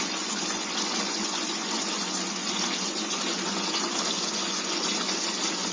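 Chicken curry simmering in a non-stick kadai: a steady, even sizzling hiss of the thick gravy cooking.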